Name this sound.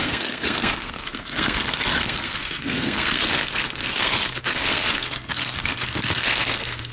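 bag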